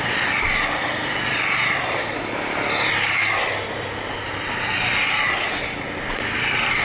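A string of motorcycles passing by one after another, each rising and fading as it goes past. There is a single sharp click about six seconds in.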